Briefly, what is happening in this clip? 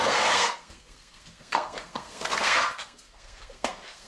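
Calf dung being cleaned off a barn floor by hand.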